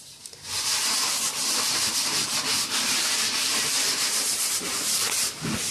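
Scouring sponge with detergent scrubbing a wooden cutting board: a rough rubbing hiss in quick back-and-forth strokes, starting about half a second in.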